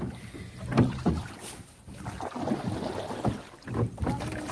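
Wooden oar strokes of a rowboat on calm river water: the blades dip and pull with a splash and gurgle, louder about a second in and again about four seconds in.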